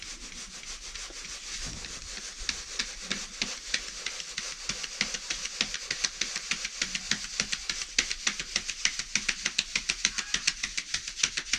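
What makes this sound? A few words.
scraping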